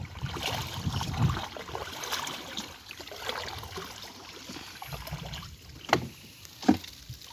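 Water splashing and sloshing around a small bamboo-outrigger canoe while a fishing net is worked in the water, with scattered small knocks and two sharp knocks a little under a second apart near the end.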